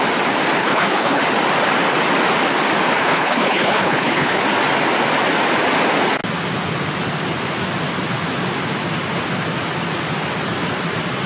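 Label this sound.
noise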